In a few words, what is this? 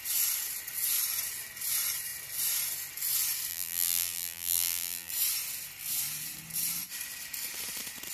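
coffee roaster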